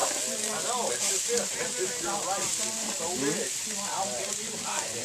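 Diced onions frying in hot oil in a large black pan, a steady sizzle as more onions are tipped in from a foil tray.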